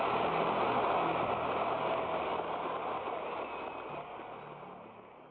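A large audience applauding at the end of a speech, heard through an old recording with a narrow, dull sound. The applause fades out over the last two seconds.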